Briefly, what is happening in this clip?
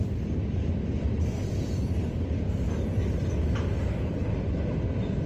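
Mixed freight train of covered hopper cars rolling past, a steady rumble of wheels on rail.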